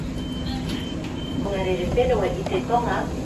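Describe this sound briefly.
Steady low hum inside a public transport vehicle.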